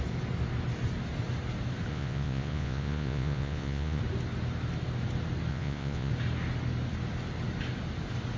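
Steady low hum of the room's background noise, with a couple of faint clicks in the second half.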